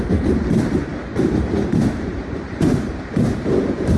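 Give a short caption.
Many aerial fireworks going off at once.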